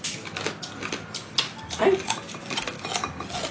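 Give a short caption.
Crispy pork chicharon being bitten and chewed close to the microphone: an irregular run of sharp crunches and crackles.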